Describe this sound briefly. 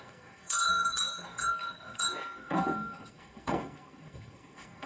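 Metal clinks, each ringing briefly at the same pitch and fading.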